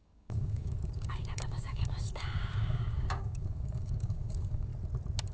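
Wood fire burning in a wood stove: a steady low rumble with sharp crackles and pops, starting abruptly about half a second in. A soft whisper-like hiss partway through.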